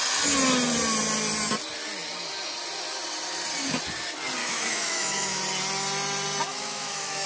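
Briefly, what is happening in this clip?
Electric cutter machine with a cutting disc biting into a mobile phone. The motor's whine starts abruptly and its pitch sags and recovers as the disc is loaded.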